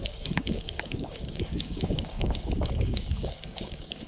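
Wind buffeting the microphone, with a spinning reel being cranked to reel in a hooked fish and quick, light ticks through it.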